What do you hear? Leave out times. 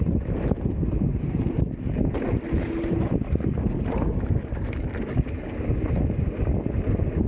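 Wind buffeting the microphone over the rumble and rattle of a mountain bike riding fast down a bumpy dirt trail.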